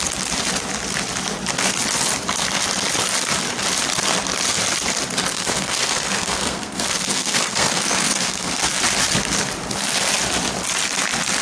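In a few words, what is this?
plastic packaging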